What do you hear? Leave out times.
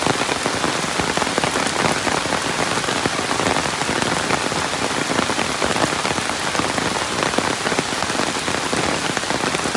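Steady rain falling, a dense, even patter of countless drops on surfaces.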